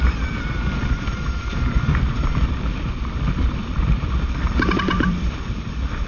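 Luge sled sliding down a packed-snow run: a continuous low rumble of the runners on snow, with wind buffeting the microphone.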